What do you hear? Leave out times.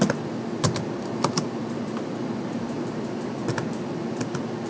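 Laptop keyboard being typed on slowly and one-handed: faint, scattered keystrokes at an uneven pace, with pauses between short runs of keys. A low steady hum sits underneath.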